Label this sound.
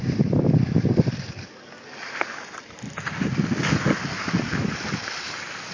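wind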